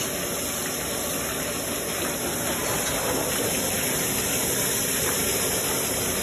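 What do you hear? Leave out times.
Steady hiss and rumble of deep-frying: chicken pieces cooking in a wok of hot oil over a gas burner.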